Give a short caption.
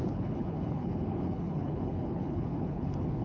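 Jet airliner in flight, heard inside the cabin: the steady, loud rushing hum of the engines and airflow.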